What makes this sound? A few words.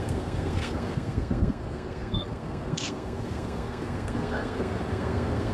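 wind noise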